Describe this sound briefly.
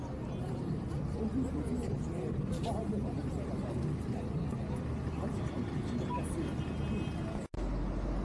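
City street ambience: road traffic and people's voices in the background.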